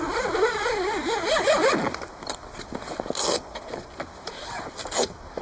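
Zip on a vehicle awning's fabric cover being pulled open in one long, wavering rasp, followed by a few short rasps and knocks as the cover is handled.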